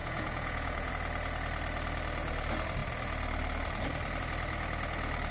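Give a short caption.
Crawler tractor's diesel engine running steadily at idle while its front dozer blade is worked.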